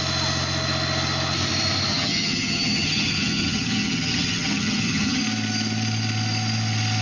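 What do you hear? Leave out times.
Challenger armoured repair and recovery vehicle's V12 diesel engine running with a steady low drone.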